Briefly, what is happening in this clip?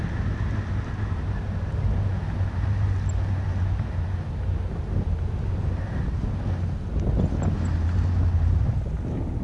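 Wind rushing over the camera's microphone during a tandem paraglider flight: a loud, steady low rumble that swells and eases with the airflow.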